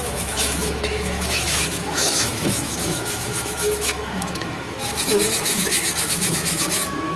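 Toothbrush bristles scrubbing the gold button contacts of a Nokia phone's keypad circuit board with petrol, cleaning the contacts of buttons that don't work. Uneven scratchy strokes, one sharper and louder about two seconds in.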